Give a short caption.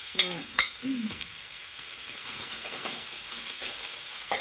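Food sizzling steadily in a frying pan.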